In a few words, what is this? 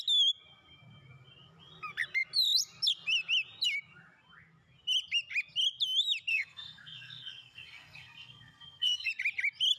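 magpie-robin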